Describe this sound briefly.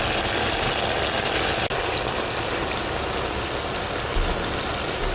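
Beef kidneys in an oily tomato sauce simmering in a pot over low heat, a steady soft crackling sizzle.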